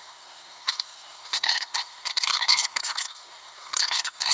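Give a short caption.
Small metal wrench clicking and scraping against the tiny nuts and screws of a miniature model gasoline engine as it is bolted together, in irregular bursts of light metallic clicks with short pauses.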